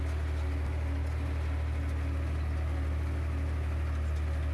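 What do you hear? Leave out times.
Tractor engine running steadily, heard from inside the cab: a constant low drone.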